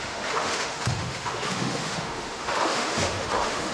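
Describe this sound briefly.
People wading through water in waders, their legs sloshing and splashing with each stride in an uneven rhythm.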